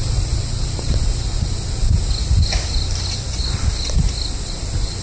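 Forest insects droning steadily at a high pitch, with a short run of quick chirps about three seconds in, over a low rumble.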